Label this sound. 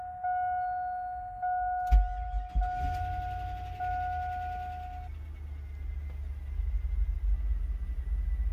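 truck engine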